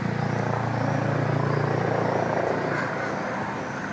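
Distant engine drone, a steady low rumble that swells to its loudest about halfway through and then fades a little.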